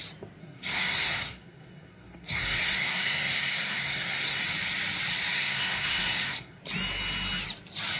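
Cordless drill drilling out the rivets of a broom's metal handle socket, running in several bursts: two short ones, a long run of about four seconds, then two more.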